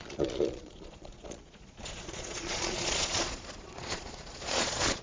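Thin plastic laminating film crinkling faintly as it is handled and threaded under a roll laminator's idler bar. The rustle grows from about two seconds in, with a couple of stronger crinkles near the end.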